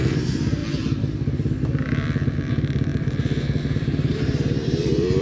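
Dirt bike engine running, a rough, steady rumble with fast firing pulses. Its pitch wavers up and down near the end.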